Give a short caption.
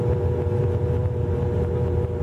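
Bombardier Q400's Pratt & Whitney PW150A turboprops and propellers heard from inside the passenger cabin on final approach with the landing gear down: a loud, steady drone with a held mid-pitched tone over a low rumble.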